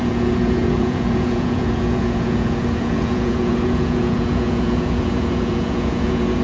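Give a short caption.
Steady hum of running equipment: a low, even electric drone under a faint hiss, unchanging throughout.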